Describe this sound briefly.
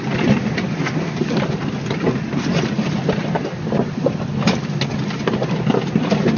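Jeep tires rolling slowly over loose, sharp talus rock, the stones crunching and grinding under the tires in a constant crackle over the low drone of the running vehicle.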